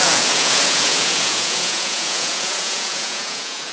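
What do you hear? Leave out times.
Electric blower fan on a wood gasifier, running steadily and blasting a jet of smoky gas out of its outlet.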